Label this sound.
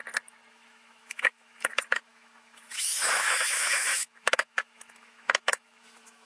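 drill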